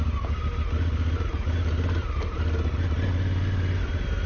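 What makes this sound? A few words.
motorcycle engine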